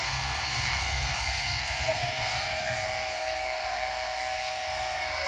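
A 12-volt DC high-pressure water pump running steadily with a whine, its water spraying from a hose nozzle onto a car. The sound cuts off suddenly near the end.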